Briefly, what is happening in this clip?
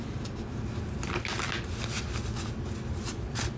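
A deck of oracle cards shuffled by hand.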